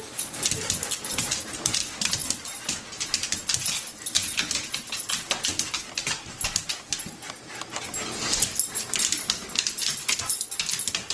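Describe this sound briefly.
Dogs scrambling after a laser dot on a hardwood floor: their nails click and skitter in quick, uneven runs.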